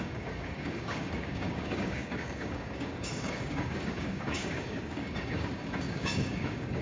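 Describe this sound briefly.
Grand Elk Railroad freight train's hopper cars rolling past, with a steady rumble and clatter of steel wheels on the rails. Short high-pitched wheel squeals break in several times during the first two-thirds.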